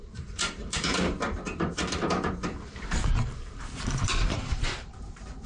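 Irregular light clicks and taps with some rustling: hands working at the sheet-metal flue and its barometric draft damper.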